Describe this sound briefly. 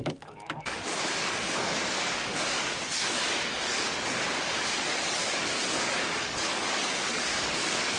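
Hail and heavy rain pelting standing water on a hail-covered road.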